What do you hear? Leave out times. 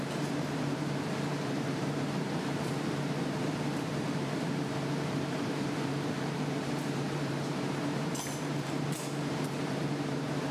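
Steady roar and hum of a glassblowing studio's burners and ventilation fans.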